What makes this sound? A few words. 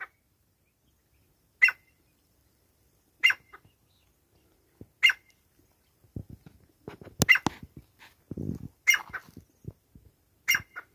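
francolin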